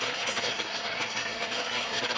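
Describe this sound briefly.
Engine of a front-end-loader tractor running steadily, a continuous even drone with no pauses.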